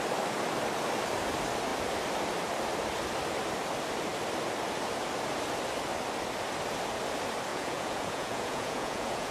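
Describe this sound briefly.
Mountain stream rushing over rock slabs and small cascades: a steady rush of whitewater.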